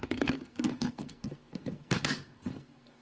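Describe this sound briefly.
Plastic reptile tubs and their lids being handled.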